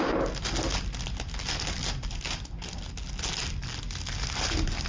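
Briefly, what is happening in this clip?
Clear plastic bags crinkling and rustling irregularly as hands open a bag and shift the small packets of diamond painting drills inside.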